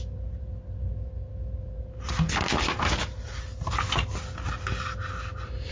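Page of a picture book being turned by hand: paper rustling and sliding, loudest about two to two and a half seconds in, with a shorter rustle about three and a half seconds in.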